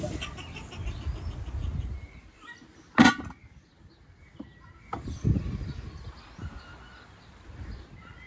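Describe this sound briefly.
Outdoor ambience of small birds chirping.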